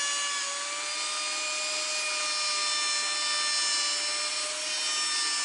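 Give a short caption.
Table-mounted router running at high speed, its motor whining steadily while a bearing-guided trim bit cuts along the edge of a wooden board.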